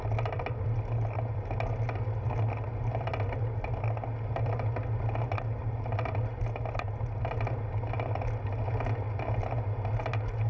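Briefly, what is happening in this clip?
Bicycle rolling over a concrete path and sidewalk, picked up through a handlebar-mounted GoPro Hero 4: a steady low rumble of ride vibration, with frequent small clicks and knocks as the bike and camera mount rattle over bumps.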